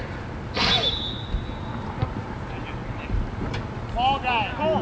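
Players shouting calls to one another on an open soccer field over a steady background of field noise. A short sharp sound with a brief high tone comes about a second in, and a run of loud shouts comes near the end.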